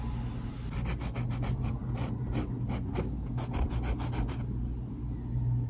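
Pencil scratching in a quick run of short shading strokes on a drawing made on fabric, about six strokes a second for nearly four seconds, over a low steady hum. The sound cuts off abruptly near the end.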